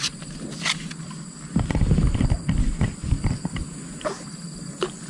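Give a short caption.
A steady, high-pitched chorus of insects drones throughout.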